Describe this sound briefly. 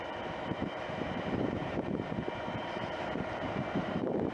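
Siemens Class 350 Desiro electric multiple unit running as it pulls away from the platform, with wind buffeting the microphone.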